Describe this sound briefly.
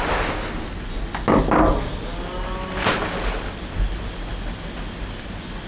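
Insects chirring in a steady high-pitched drone throughout.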